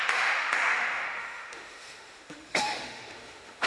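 Scattered clapping from a few spectators fades out over the first two seconds. Then a few separate sharp knocks echo in the large gym hall.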